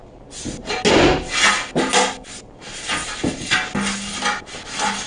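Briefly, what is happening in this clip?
Large thin metal stock-pot lids being handled and fitted together.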